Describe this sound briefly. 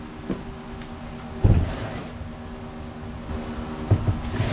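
Scattered metal clinks, knocks and scrapes of bolts, washers and a caster being handled and fitted against a steel engine-hoist base.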